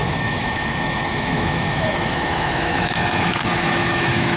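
Crickets chirping steadily in pulsed trills, with two sharp clicks about three seconds in. Near the end the E-flite Cessna 150 RC plane's electric motor and propeller grow louder as it flies toward the microphone.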